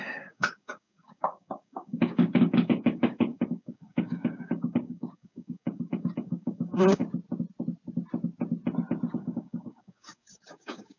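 Paintbrush working paint with quick, rhythmic strokes, many to the second, in runs of a few seconds, with one sharp click about seven seconds in.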